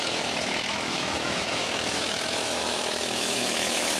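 Engines of several Mini Cup race cars running at racing speed around an oval track, a steady drone of overlapping engine notes.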